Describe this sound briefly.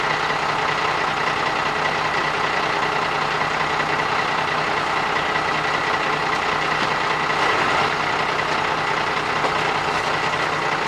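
Diesel truck engine idling steadily.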